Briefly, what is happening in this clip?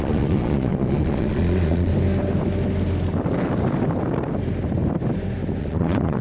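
HAMM tandem road roller's diesel engine running at a steady hum.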